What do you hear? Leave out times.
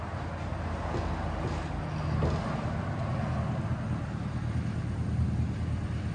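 Dodge Ram 1500's 5.7-litre Hemi V8 through a true-dual 2.5-inch exhaust with no X-pipe. It settles from a rev back toward idle, heard inside the cab.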